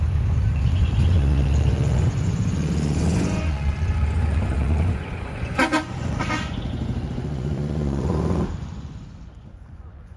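Engine of a small decorated flatbed truck running as it pulls away, rising in pitch around three to four seconds in. Two short horn toots about six seconds in, then the engine fades as the truck drives off.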